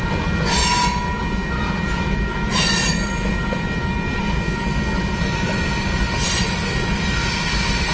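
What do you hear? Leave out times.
Freight train of covered hopper cars rolling past: a steady low rumble of steel wheels on rail, with wheel squeal coming and going over it.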